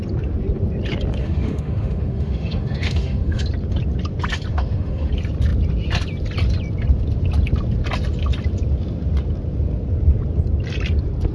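Scattered short water splashes and drips as small fish from a push net are handled, with fish splashing in a shallow steel bowl of water. A steady low rumble runs underneath.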